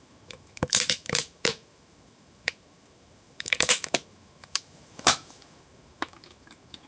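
Thin plastic water bottle crackling and clicking as it is handled and squeezed, in two short clusters of sharp clicks with a few single clicks between and after.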